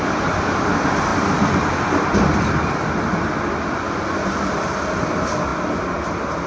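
SGP E1 tram with C3 trailer running on rails: a steady rumble of wheels and running gear, with a brief louder bump about two seconds in.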